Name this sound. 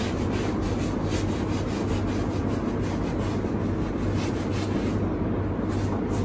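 paintbrush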